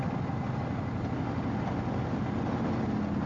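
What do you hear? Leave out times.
Harley-Davidson V-twin motorcycle engine running steadily at low town speed, heard from the rider's seat with road and wind noise.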